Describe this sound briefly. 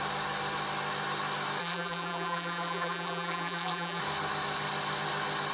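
Oster 12-speed blender base driving a food-processor bowl, grinding warmed almonds and salt into almond butter.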